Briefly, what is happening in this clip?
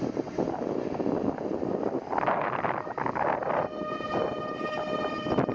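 Wind on the microphone and bicycle tyres rolling on asphalt down a steep street.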